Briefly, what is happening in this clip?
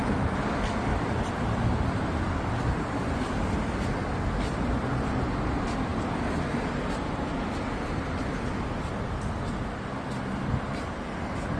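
Steady city road-traffic noise from passing cars.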